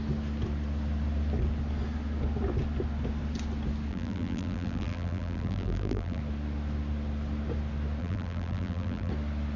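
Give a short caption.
Scattered sharp clicks and knocks of parts and tools being handled.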